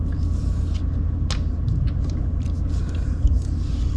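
Scattered soft rustles and small clicks of a sticker being handled and pressed onto a fridge, with one sharper click about one and a half seconds in, over a steady low room hum.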